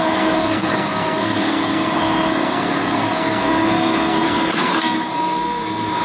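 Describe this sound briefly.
IHI mini excavator running steadily with a whine from its engine and hydraulics, and a few sharp knocks as the bucket digs into soil and stones.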